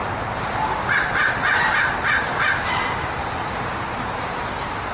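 A series of six short, harsh animal calls in quick succession, about three a second, then steady outdoor background noise.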